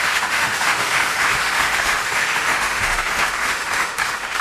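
Conference audience applauding, dense steady clapping from a large seated crowd that eases off slightly near the end.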